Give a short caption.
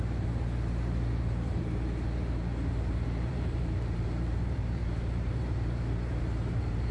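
Toronto Rocket subway train running between stations, heard from inside the passenger car: a steady, loud rumble with a low motor hum, slowly growing louder.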